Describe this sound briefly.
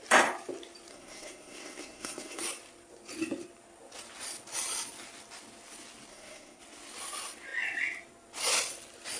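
Dried bay leaves being pushed by hand into a glass jar: crisp rustling of the leaves and a plastic bag, with scattered light clinks and taps against the glass.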